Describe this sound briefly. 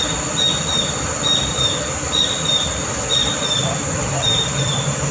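A steady high-pitched insect drone.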